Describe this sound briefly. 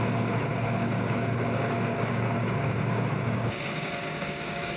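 Military cargo plane's turboprop engines running steadily, a low hum with steady whining tones.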